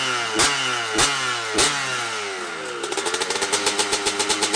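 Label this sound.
dirt bike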